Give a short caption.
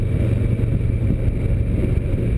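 Kawasaki Versys motorcycle running at street speed: a steady engine drone with road and wind noise.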